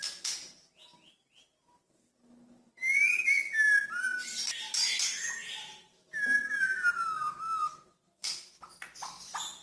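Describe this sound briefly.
White-rumped shama singing in bursts, loud whistled phrases that slide up and down, mixed with rough, rasping notes. Short pauses fall between the phrases.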